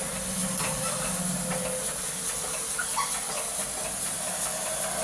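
Steady hiss of grated coconut dry-roasting in a steel kadai on a gas flame, with faint scraping of a steel spatula stirring it.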